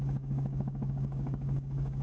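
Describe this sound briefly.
Helicopter in flight heard from on board.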